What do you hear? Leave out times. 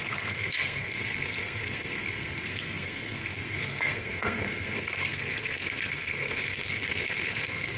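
Chopped onions and ginger-garlic sizzling steadily in hot oil in an aluminium pressure cooker as they are stirred. A few sharp clicks and knocks sound against the pot.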